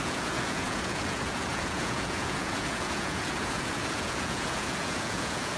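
Whitewater creek cascading over boulders below a waterfall: a steady rushing of water that fades out near the end.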